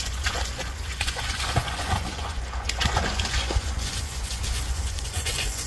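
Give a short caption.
An Australian Shepherd wading through shallow swamp water, sloshing and splashing, with scattered small clicks.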